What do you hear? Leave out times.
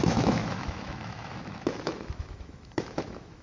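Aerial fireworks bursting: a quiet stretch.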